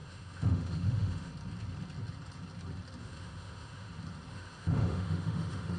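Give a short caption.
A rainstorm soundtrack from a Dolby Atmos demo trailer, played through a Denon DHT-S218 soundbar with a Polk Audio MXT12 subwoofer and picked up by a microphone in the room. Steady rain hiss runs throughout. Two sudden thunder cracks come early.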